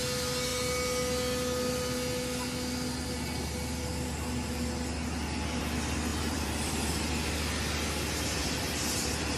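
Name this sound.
excavator engine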